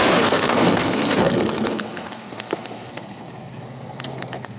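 Car collision heard from inside the car: a sudden loud crash of impact that dies away over about two seconds into scattered clicks and crackles.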